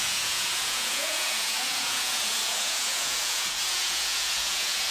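Pressure washer lance spraying water onto a car's bodywork: a steady hiss of spray.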